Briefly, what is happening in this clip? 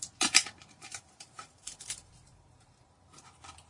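Plastic packaging of textured craft vinyl being opened and handled: scattered crinkles and snaps.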